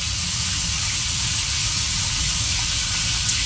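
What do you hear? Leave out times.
Steady background hiss and low hum, with faint knife taps and scrapes as raw fish fillet is sliced into strips on a plastic cutting board.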